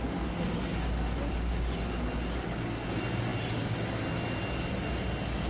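Steady low rumble of outdoor town ambience, with two faint short high chirps about two and three and a half seconds in.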